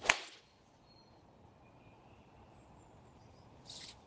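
Golf club striking a ball off a driving-range mat: one sharp crack about a third of a second in. A fainter click comes near the end.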